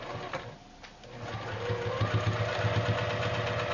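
Juki TL-2010 straight-stitch sewing machine starting up about one and a half seconds in, then running steadily with a fast, even stitching rhythm as it sews through folded cotton fabric.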